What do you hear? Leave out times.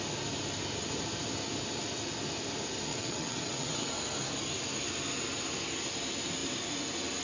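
Noodles and greens stir-fried in a large wok over a high-flame burner.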